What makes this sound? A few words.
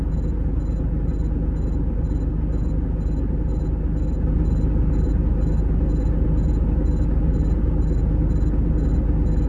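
truck engine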